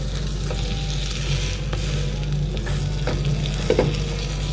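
Bread slices toasting in butter in a nonstick frying pan, sizzling steadily, with a few light knocks.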